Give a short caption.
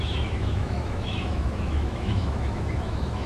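Eating by hand.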